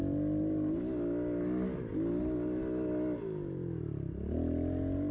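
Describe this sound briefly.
Small four-stroke pit bike engine ridden hard around a dirt track, its pitch rising and falling over and over as the throttle is opened and shut.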